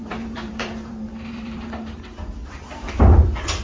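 A single heavy thump about three seconds in, followed by a sharp click, over light clicks and rustles of handling.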